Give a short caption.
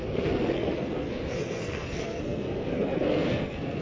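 Wind rushing over the microphone of a camera carried by a downhill skier. The skis hiss and scrape on packed, groomed snow, and the sound swells and fades with each turn.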